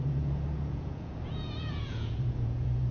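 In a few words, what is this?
cat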